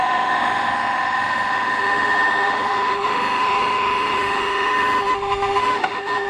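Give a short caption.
5-axis CNC router's spindle running with a steady whine of several held tones while it machines a curved wooden furniture part.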